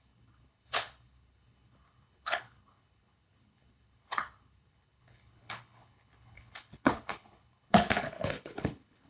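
Clear plastic tub and its contents being handled: separate short clatters and rustles every second or so, with a louder run of rustling about seven and a half seconds in and a dull knock near the end.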